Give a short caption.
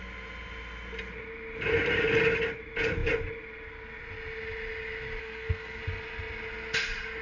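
A flatbed tow truck runs with a steady mechanical hum.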